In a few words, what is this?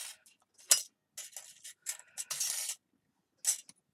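metal findings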